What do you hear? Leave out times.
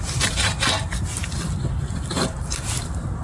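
Cement bricks being nudged and pressed into place on wet mortar by gloved hands: soft scrapes with a few light knocks.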